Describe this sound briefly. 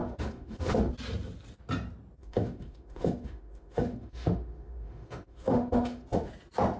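Kitchen work while cooking: dishes, cutlery and a wooden chopping board knocking and clinking in irregular clusters of sharp hits.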